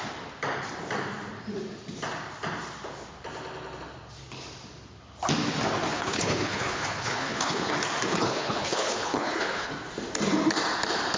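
Table tennis rally: the ball clicking off the rackets and the table in quick, irregular succession. The hits thin out a little before halfway, then a new rally starts with the background suddenly louder.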